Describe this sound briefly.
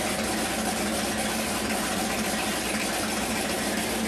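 Boat's inboard carbureted V8 with open headers (zoomie exhaust pipes) idling steadily and loudly.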